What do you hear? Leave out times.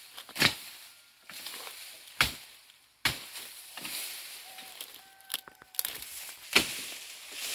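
A blade slashing through tall grass and brush while clearing undergrowth.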